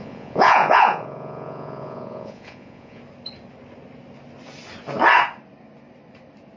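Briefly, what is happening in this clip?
Small long-haired dog barking.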